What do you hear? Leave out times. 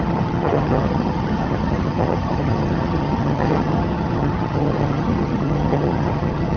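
Onboard running sound of a JR West 225 series 0-bandai electric train with a Toyo Denki IGBT inverter, cruising between stations.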